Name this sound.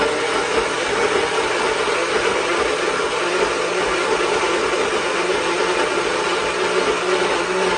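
blender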